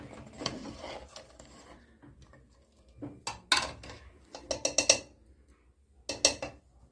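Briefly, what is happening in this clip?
Steel ladle stirring curry in a metal pressure cooker, knocking and scraping against the pot's sides.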